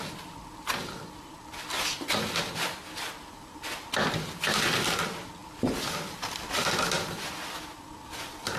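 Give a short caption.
Toilet paper rustling and crinkling in irregular bursts as a kitten paws at it and pulls it off the roll.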